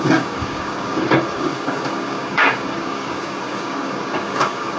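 Metal clicks and clanks of a hand tool gripping and prying at the lid of a metal money box: four sharp knocks, the loudest about two and a half seconds in, over a faint steady hum.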